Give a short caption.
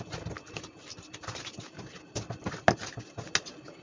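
A hand kneading stingray pieces in a wet coating of corn flour, turmeric and salt in a stainless-steel bowl: irregular soft squelches and taps of fish against the metal.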